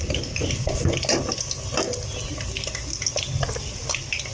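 Hot frying oil crackling with scattered small pops and clicks over a low steady rumble, with a few light knocks as pieces of fried chicken are set onto a plate with a metal spoon.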